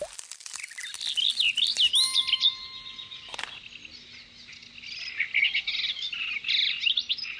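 Birdsong: many quick chirps and twitters, busiest early on and again in the second half. A water-drop plop sounds at the very start, and a soft steady chime tone rings briefly in the middle.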